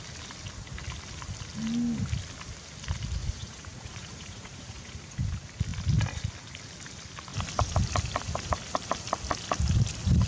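Steady crackling sizzle from a pan over a wood fire. About two-thirds through, a wooden pestle starts pounding red chilies and salt in a clay mortar with dull thuds, along with a quick run of light ticks.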